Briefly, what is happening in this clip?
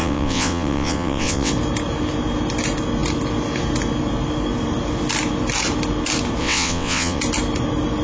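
Plastic Rubik's cube being twisted by hand: irregular runs of quick clicking as the layers turn, over a steady hum.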